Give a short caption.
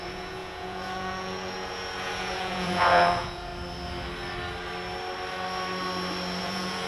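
Align T-Rex 450 electric RC helicopter in flight: the whine of its brushless motor and rotors rises and falls in pitch as it circles.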